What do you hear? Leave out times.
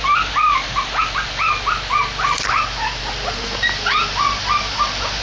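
Shih tzu puppy whimpering and yipping in many short, high-pitched cries that come in quick clusters.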